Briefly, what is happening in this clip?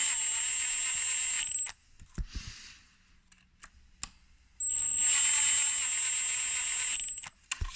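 Milwaukee cordless driver running in the bolts that hold the rewired mechatronics unit in a BMW seven-speed dual-clutch gearbox.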